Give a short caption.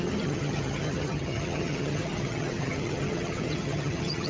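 Distant Airbus A320-214's CFM56 jet engines running at low taxi thrust: a steady low rumble.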